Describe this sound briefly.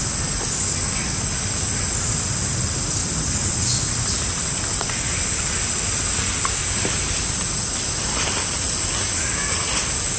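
Steady high-pitched drone of insects, with faint short chirps scattered over it.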